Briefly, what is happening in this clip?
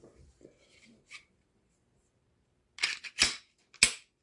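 Slide of a Stoeger STR-9S Combat pistol racked by hand, with metal-on-metal clacks and snaps.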